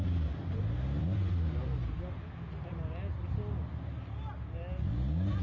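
Car engine revved in repeated blips, its pitch rising and falling several times, cutting in suddenly just after the start, with people talking over it.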